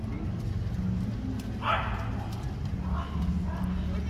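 A small dog barks once, sharply, about two seconds in, over distant chatter.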